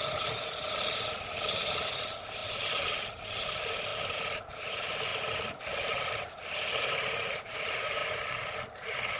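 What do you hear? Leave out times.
A turning tool cutting into a spinning wooden blank on an electric wood lathe: a rough scraping hiss broken by frequent short pauses as the tool is eased on and off, over a steady hum from the running lathe.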